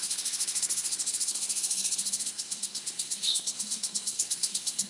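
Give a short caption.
Insects chirping in a fast, even, high-pitched pulse.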